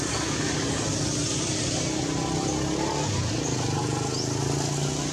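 An engine running steadily with a low, throbbing hum, a little louder about four seconds in.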